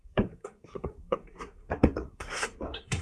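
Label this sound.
cardboard box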